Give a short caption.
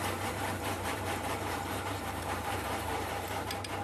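Metalworking machine in a kick start lever factory.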